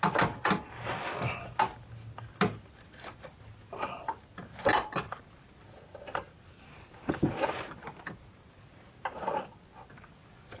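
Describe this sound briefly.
Ratchet wrench clicking in short bursts of rapid clicks, over and over, as it turns the forcing screw of a puller on an A/C compressor clutch.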